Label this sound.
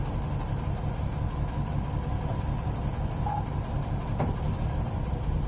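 truck engine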